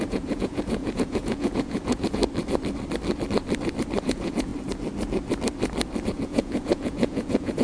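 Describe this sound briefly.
Bamboo ear pick scratching and scraping in quick, fine strokes against the grille of a white wired earbud, heard very close as a dense crackly scratching.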